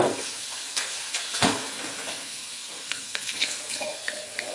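Wine pouring from a bottle into a stemmed wine glass, faint, from about three seconds in, with light ticks. Two soft knocks, about a second and a half apart, come first.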